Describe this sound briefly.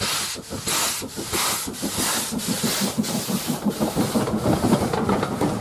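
LMS Black Five 4-6-0 steam locomotive working a passenger train, its two-cylinder exhaust chuffing in a regular beat with steam hissing.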